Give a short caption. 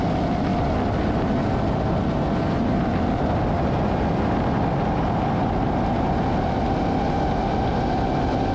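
DJI FPV drone's motors and propellers whining steadily.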